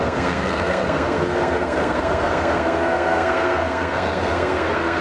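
A pack of 500 cc kart cross cars racing on a dirt track, their engines heard from a distance as a steady mixed drone. Several engine notes overlap, rising and falling as the drivers accelerate and lift.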